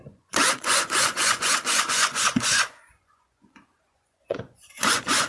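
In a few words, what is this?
cordless drill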